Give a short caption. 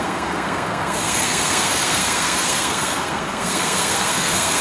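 Steady background hum and hiss, with faint steady high-pitched whines over it and no distinct event.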